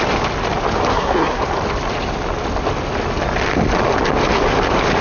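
Wind blowing across the camera's microphone: a steady, loud noise with no distinct events.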